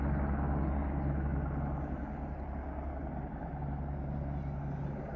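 Firefighting helicopter with a water bucket slung beneath it, its rotor and turbine running steadily with a rapid low beat.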